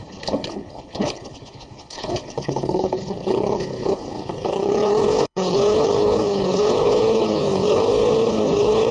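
A moped being kick-started, with a couple of seconds of irregular clattering kicks. The engine then catches and revs up. It cuts out suddenly for a split second about halfway, then runs on with the throttle blipped up and down repeatedly.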